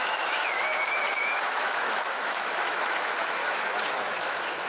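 Large indoor crowd applauding, a dense patter of clapping that starts to fade near the end.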